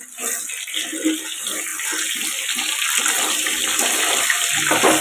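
Potato chunks frying in hot oil in a kadai, a steady sizzle that builds over the first couple of seconds, with a few scrapes of a spatula stirring them in the pan.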